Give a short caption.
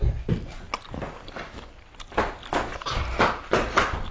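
Close-miked eating sounds of fried chicken wings: biting, chewing and wet mouth clicks and smacks as meat is pulled off the bone.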